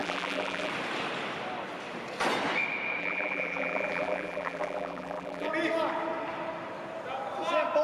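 Ice hockey referee's whistle: one long steady blast about two and a half seconds in, right after a sharp knock, stopping play. Skating and rink noise come before it, and voices start up near the end.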